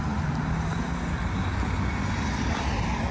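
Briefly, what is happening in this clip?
Steady low rumble of city road traffic, continuous and without distinct events.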